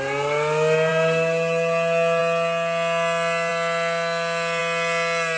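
ACA P-10 rotating outdoor warning siren sounding a test, several tones together rising in pitch over about a second and a half, holding steady and loud, then starting to fall near the end.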